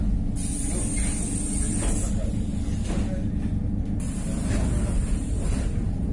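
ER9M electric multiple unit running, heard from inside the carriage: a steady low rumble with regular knocks about once a second, and a high hiss that comes in twice for a second or two.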